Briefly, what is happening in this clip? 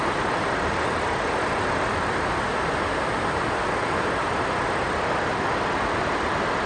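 Steady rushing of a river.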